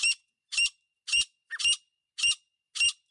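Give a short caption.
Female grey francolin calling.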